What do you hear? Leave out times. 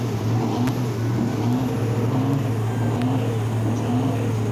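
Two semi-truck tractors, a Kenworth and a Western Star, doing burnouts: diesel engines held at high revs while the rear tires spin on the pavement.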